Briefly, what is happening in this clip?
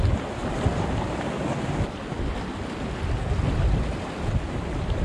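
Sea surf washing on a rocky shore, with wind buffeting the microphone in uneven low rumbles.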